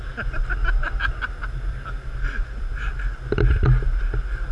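Large exhibition-hall ambience: a steady low hum with faint distant chatter and small ticks. Two sharp knocks come about three and a half seconds in, a third of a second apart, and they are the loudest sounds.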